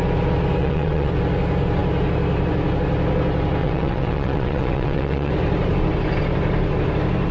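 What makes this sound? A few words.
truck engine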